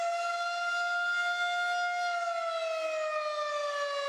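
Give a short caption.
Outdoor tornado warning siren with a rotating horn, sounding the drill's wailing alert tone.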